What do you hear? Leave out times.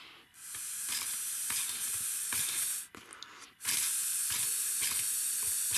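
Air hissing through a small 3D-printed vertical compressed air engine as air is blown in through its feed tube, in two long blasts.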